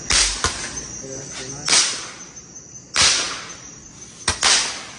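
A handheld Roman candle firing: about six sharp pops at uneven intervals, each fading quickly, two of them close together near the end.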